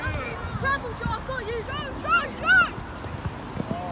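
Players and touchline spectators at a youth football match shouting short wordless calls, several voices overlapping, with two louder shouts about two and a half seconds in.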